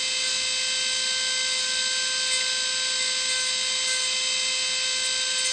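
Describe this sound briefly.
Electric rotary tool with a small cutting disc running at a steady high-pitched whine. It is being used to trim a rabbit's overgrown lower incisors, with faint brief ticks as the disc touches the tooth.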